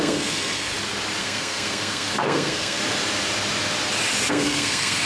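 Machined steel shaft being slid into a Panzer I final drive housing: two short metallic knocks, about two and a half and four and a half seconds in, the second ringing briefly, over a steady workshop hiss.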